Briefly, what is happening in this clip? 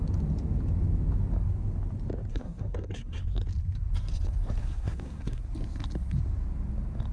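Volvo V60 T6 with a 2.0-litre four-cylinder driving slowly, heard from inside the cabin: a steady low rumble of engine and road.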